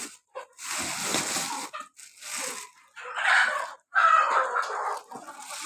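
A woven plastic feed sack crinkling and rustling as it is handled right at the microphone, in a run of separate bursts, with Kadaknath chickens clucking.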